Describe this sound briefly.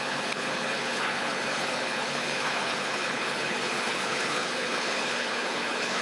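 Castel CNC horizontal boring mill with a 130 mm spindle, running under power. It makes a steady machine sound: several held tones over a broad hiss.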